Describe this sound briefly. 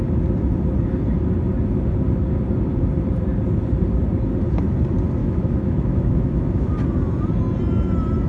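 Cabin noise of an Airbus A320neo climbing out after takeoff, heard inside the cabin over the wing: a steady, loud roar of the engines and rushing air, with a faint steady hum running through it.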